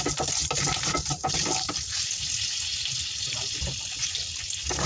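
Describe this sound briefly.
Whole spices crackling and popping in hot oil in a nonstick kadai.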